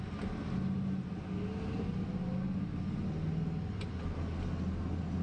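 1994 Ford F150's 5.0 V8 engine running as the pickup is driven, heard from inside the cab. A faint tone rises in pitch between about one and two and a half seconds in.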